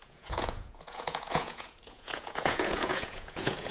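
Plastic and foam packing wrap and cardboard crinkling and rustling in irregular bursts as a boxed foot pedal tray is unwrapped by hand.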